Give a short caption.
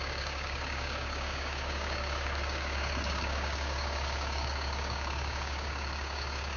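Caterpillar C7 ACERT inline-six diesel engine idling steadily with a deep, even drone.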